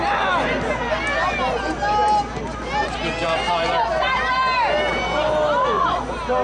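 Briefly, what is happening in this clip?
Several voices shouting and calling out at once across an outdoor soccer field during play, overlapping throughout with no clear words.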